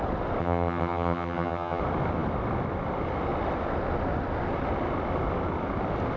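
Motorcycle riding at a steady speed: a steady rush of wind on the microphone mixed with engine and road noise.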